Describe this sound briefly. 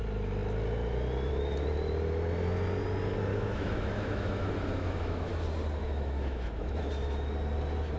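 Motorcycle engine running under way, heard from the rider's own bike over a steady low rumble.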